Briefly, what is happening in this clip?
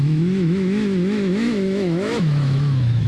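BMW K100 inline-four motorcycle engine in a trophy kart, revving up and down under hard driving.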